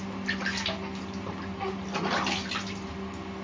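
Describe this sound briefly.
Bathwater sloshing and splashing in a plastic baby tub as a newborn is washed by hand, in short irregular splashes, over a steady low hum.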